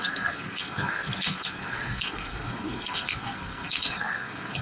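Wheat-flour dough being kneaded by hand in a steel plate: irregular wet, sticky squishes and clicks as the palm presses and pulls the dough.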